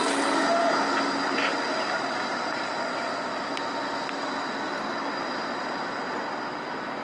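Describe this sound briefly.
Bombardier Flexity 2 light-rail tram rolling away over a curved track junction. Its running noise fades steadily, with a thin, high, steady wheel squeal on the curve and a few light clicks from the rails.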